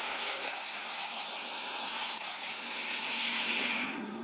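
Small rotary sanding tool with an abrasive disc running at a high whine while dressing down weld spots on car-body sheet steel. It is switched off a little over two seconds in, and its pitch falls as it spins down.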